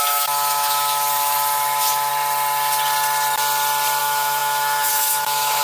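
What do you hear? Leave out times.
Pine boards being handled and shifted against each other and the wooden workbench, with occasional knocks of wood on wood.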